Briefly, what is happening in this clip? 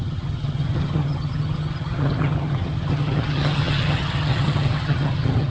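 Royal Enfield Meteor 350's single-cylinder engine running steadily while riding.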